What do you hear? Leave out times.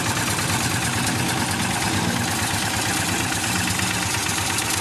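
Single-cylinder diesel engine of a race-modified walking tractor running loud through its open flared exhaust, mostly steady.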